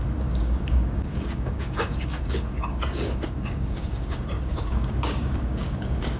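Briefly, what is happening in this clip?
Spoons clicking against ceramic bowls now and then, with quiet noodle slurping and chewing, over a low steady hum.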